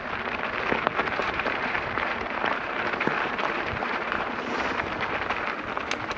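Specialized Turbo Levo e-mountain bike climbing a loose, rocky 4WD track: dense crackling and crunching of the knobby tyres over gravel and stones, with the bike rattling over the bumps.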